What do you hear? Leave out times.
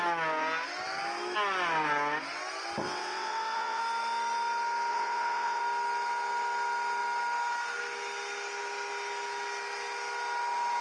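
Electric hand planer shaving a wooden door plank.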